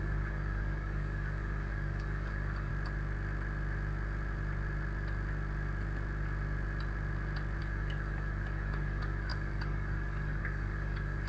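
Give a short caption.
Steady electrical mains hum with hiss on the microphone line.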